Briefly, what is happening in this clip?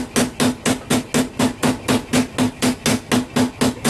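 Power hammer ram striking a hot knife blade on the anvil in a fast, even train of metallic blows.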